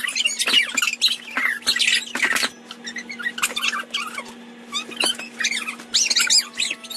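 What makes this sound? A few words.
children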